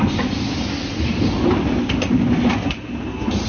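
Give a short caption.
Automatic rigid-box making machine running.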